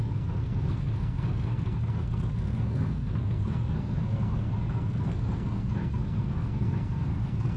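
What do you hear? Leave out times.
Car engine idling, a low, steady drone that does not rise or fall, with two brief sharp clicks.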